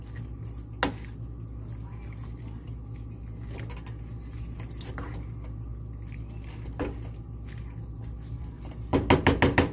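Wooden spoon stirring cabbage soup in a metal pot: soft scraping and squelching, over a steady low hum. About eight and a half seconds in comes a quick run of about six sharp knocks, the spoon tapped against the pot's rim.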